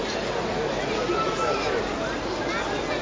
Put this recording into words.
people on main town square are listening and youngster are playing around...